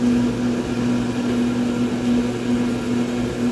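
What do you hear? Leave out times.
Steady low mechanical hum with a faint even hiss, as of a household appliance or fan running, unchanging throughout.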